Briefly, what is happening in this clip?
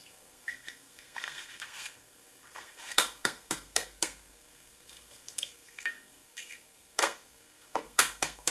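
Eggs being cracked.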